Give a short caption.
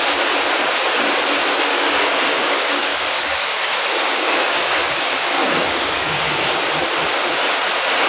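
Heavy rain pouring down steadily, a dense, even hiss that keeps the same level throughout.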